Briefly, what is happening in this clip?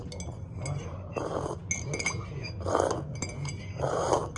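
Repeated clinks of a metal spoon against a glass, each ringing briefly at a high pitch, with short breathy mouth sounds between them.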